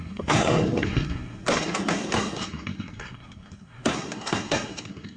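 A volley of shotgun blasts from several shooters firing at a flock of pigeons, about seven shots in three quick bunches, each blast trailing off.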